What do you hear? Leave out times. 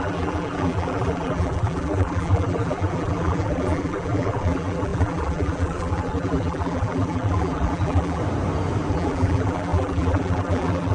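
MTR M-Train running, heard from on board: a steady low rumble with wheel and track noise.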